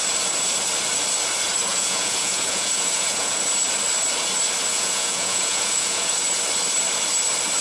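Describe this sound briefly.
Twin-turbine helicopter running on the ground with its rotors turning: a steady turbine whine with a constant high-pitched whistle over a rushing rotor noise, unchanging throughout.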